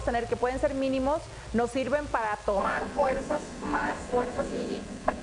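A woman talking continuously.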